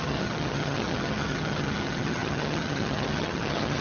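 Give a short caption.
Himax brushless outrunner motor and propeller of a Multiplex Space Scooter RC plane, heard from a camera mounted on the airframe.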